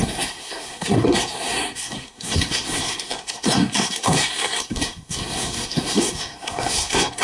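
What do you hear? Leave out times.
Small cardboard phone boxes being lifted out of a shipping carton and set down on a wooden tabletop: irregular knocks and thunks, with cardboard rustling between them.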